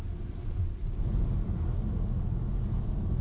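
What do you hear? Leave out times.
Steady low rumble of a car driving on a wet road, heard from inside the cabin.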